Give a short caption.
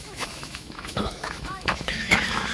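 Footsteps on gravel, a few irregular steps, with handling noise from the phone being carried.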